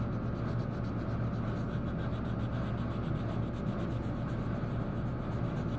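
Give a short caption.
Truck engine running steadily, heard from inside the cab: an even low drone with a faint hiss over it.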